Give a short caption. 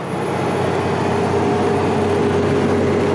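John Deere 9620R tractor's Cummins QSX15 six-cylinder diesel working in the field, pulling a 60-foot anhydrous ammonia toolbar and tank wagon, with frequent rattles and clatter.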